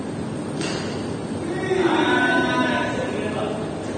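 A sharp smack of a badminton racket hitting the shuttlecock about a second in, then a drawn-out shout from a player lasting about a second, the loudest sound here, over the steady hubbub of the hall.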